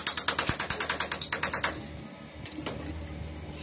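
A rapid run of ratchet-like mechanical clicks, about eight a second, that stops about two seconds in.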